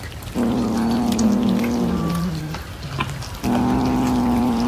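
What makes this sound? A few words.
cat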